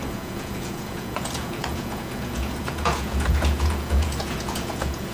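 A handful of scattered computer keyboard and mouse clicks, the sharpest about three seconds in, over a low hum.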